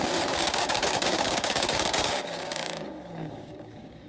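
Parked Audi saloon's engine revved hard, its loud exhaust crackling and popping rapidly; about two and a half seconds in the revs drop and fall away.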